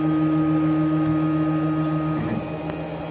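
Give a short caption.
XYZprinting da Vinci 1.0 3D printer's stepper motors whining as they drive the print head during a print. They hold steady tones that change pitch with each move, with short rising and falling glides as the head speeds up and slows down.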